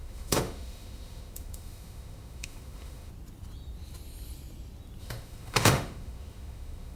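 Hand-handling knocks of 3D-printer parts (printed plastic pieces and metal rods) on a workbench: three sharp knocks, the loudest about five and a half seconds in as the assembly is set down, with a few faint clicks over a low steady rumble.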